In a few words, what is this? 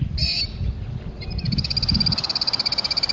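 animal call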